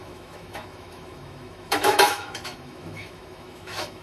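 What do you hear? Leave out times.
Steel serving spoon clinking and scraping against a steel kadhai as food is dished out: scattered sharp clinks.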